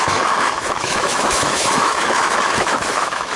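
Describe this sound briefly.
Paintball marker firing: a couple of single shots.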